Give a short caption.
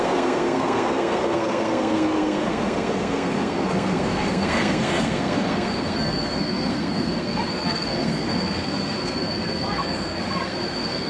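Loaded coal train passing.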